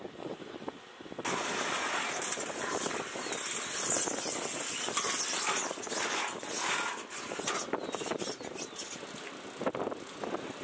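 A vehicle running steadily, with rustling and a few short metallic clicks from a refuelling hose and nozzle being carried; the noise rises suddenly about one and a half seconds in.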